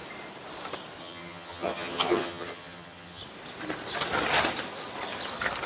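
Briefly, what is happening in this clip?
Caged red-whiskered bulbul flapping its wings as it hops between perches in a bamboo cage, in a few short flurries.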